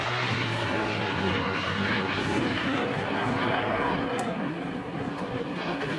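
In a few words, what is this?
propeller aircraft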